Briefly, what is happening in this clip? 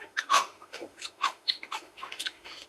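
Close-miked eating of an ice cream cup topped with chocolate pieces.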